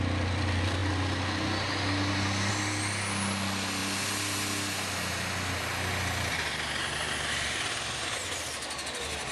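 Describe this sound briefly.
A John Deere pulling tractor's turbocharged diesel engine runs flat out under load, pulling a weight-transfer sled. Its turbo whine climbs to a very high, steady pitch.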